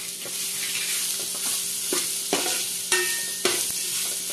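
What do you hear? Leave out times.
Masala ingredients (coriander seeds, grated coconut, shallots, tomato and dried red chillies) sizzling in a metal pan, with a steady hiss. A metal spatula stirs and scrapes against the pan, making irregular clicks and scrapes. A steady low hum runs underneath.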